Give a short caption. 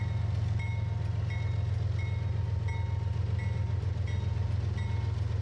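CSX diesel freight locomotives passing close by with a steady low engine drone, giving way to freight cars rolling by on the rails.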